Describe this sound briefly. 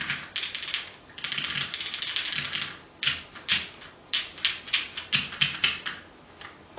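Fast typing on two mechanical keyboards at once, one under each hand.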